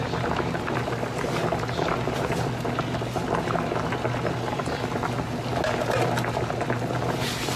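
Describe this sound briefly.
A pot of mini potatoes at a rolling boil, bubbling steadily.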